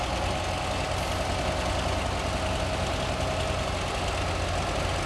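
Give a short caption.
1969 Lima 700T truck crane's engine running steadily while the upper house swings.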